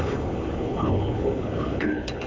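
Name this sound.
hub cap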